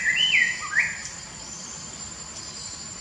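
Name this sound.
bird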